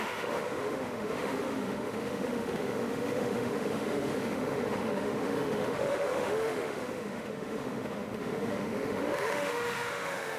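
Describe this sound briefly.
Several modified drag-race motorcycle engines running loudly together.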